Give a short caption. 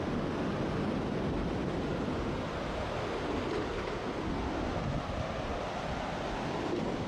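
Fast whitewater river rushing over rocks below a bridge, a steady, loud rush of water.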